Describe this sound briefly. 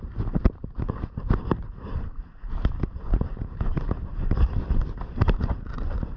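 Footsteps crunching on a snowy, gravelly trail, heard as a dense, irregular crackling, with wind buffeting the microphone.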